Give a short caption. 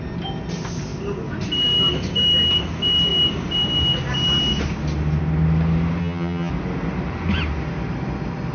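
Electric trolleybus heard from inside: a steady pitched motor whine that falls in pitch as the vehicle slows.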